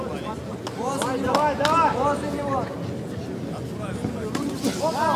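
Arena crowd hubbub with a man's voice calling out, quieter than the commentary. Two short, sharp knocks come about one and a half and four and a half seconds in.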